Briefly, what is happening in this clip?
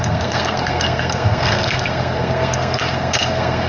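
Cooked elbow macaroni being tipped from a bowl into a ceramic baking dish: faint wet slithering and plops with scattered light clicks, and two sharper clicks late on.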